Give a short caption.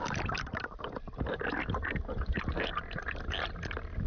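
Underwater sound of a snorkeler diving beside a sailboat hull: bubbles gurgling amid many short, irregular knocks and clicks.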